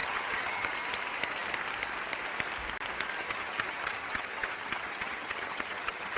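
Studio audience applauding: dense, steady clapping.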